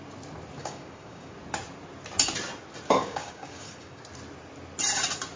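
Metal clinks and scraping of a pressure cooker and a steel spoon against a steel kadai as boiled chickpeas are tipped into thick gravy and stirred. Several sharp clinks, the loudest about three seconds in.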